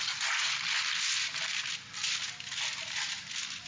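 Aluminum foil crinkling and rustling in irregular crackly bursts as it is pressed and crimped tightly around the rim of a foil baking pan.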